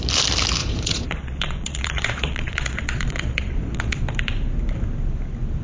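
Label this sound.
wrapper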